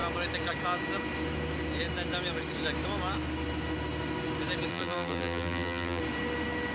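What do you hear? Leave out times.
Twin Yuchai marine diesel engines of a small vessel under way, a steady low drone with a constant hum on top, and wind buffeting the microphone on deck.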